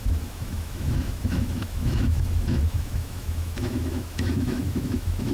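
Handling noise from hands gripping a camera and working its lens's manual focus ring, picked up by the camera's own microphone: an uneven low rumble with a few faint clicks.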